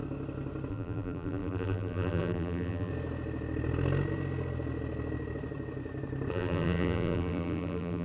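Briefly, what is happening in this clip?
Small electric motor turning a toy concrete mixer's can drum.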